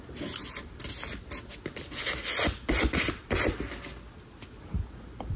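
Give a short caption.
A square sheet of origami paper being folded and creased by hand: irregular crinkling and rustling.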